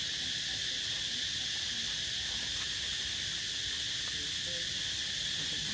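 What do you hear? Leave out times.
Steady chorus of insects calling, a continuous high-pitched buzzing drone.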